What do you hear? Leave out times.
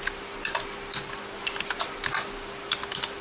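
Computer keyboard typing.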